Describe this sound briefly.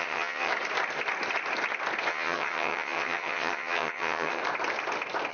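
A roomful of people applauding.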